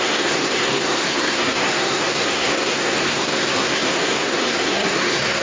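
Motor-driven blower or machinery running steadily: an even, loud rushing hiss with a faint constant hum under it.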